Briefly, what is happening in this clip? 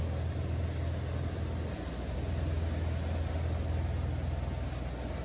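A ferry's engines running at steady cruising speed, a constant low drone, under the hiss of the churning propeller wash and wake.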